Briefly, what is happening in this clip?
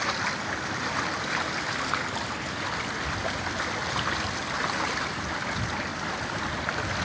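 Steady rushing and splashing of water in a concrete trout raceway, where densely crowded trout thrash at the surface.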